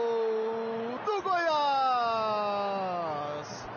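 Radio football commentator's drawn-out goal cry, "gooool", held as one long shouted note. About a second in it breaks and starts again as a second long held shout that slides slowly down in pitch and fades.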